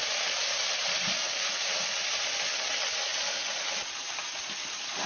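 Fish rubbed with salt and turmeric sizzling as they fry in hot oil: a steady hiss that eases a little about three and a half seconds in, with a couple of faint taps near the end.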